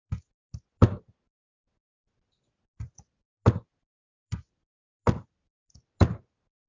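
About a dozen sharp, separate clicks from a computer mouse and keyboard, irregularly spaced, a few of them in quick pairs, with quiet between.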